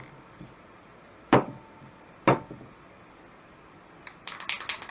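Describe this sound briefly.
Aerosol spray-paint cans handled on a workbench: two spells of quick clicky rattling, and three sharp knocks as cans are set down.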